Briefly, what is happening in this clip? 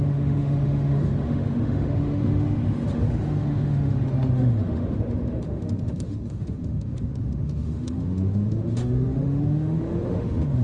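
Car engine heard from inside the cabin while driving.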